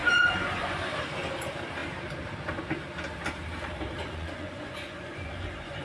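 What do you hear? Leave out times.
Light metallic clicks and scrapes of a 10 mm tommy (box spanner) turning a scooter horn's mounting bolt loose.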